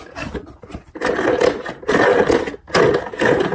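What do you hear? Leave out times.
A plastic toy ambulance being handled in a cardboard box.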